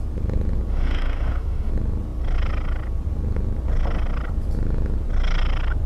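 Domestic cat purring close up: a steady low rumble that swells with each breath, about every one and a half seconds.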